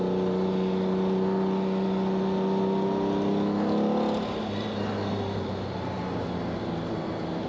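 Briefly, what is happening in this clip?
Lamborghini Diablo's 5.7-litre V12 accelerating uphill through the gears.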